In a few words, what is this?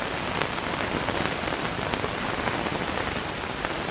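film noise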